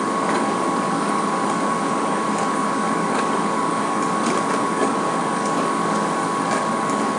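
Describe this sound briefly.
Steady background hiss with a faint, steady high tone running through it, and a few faint clicks.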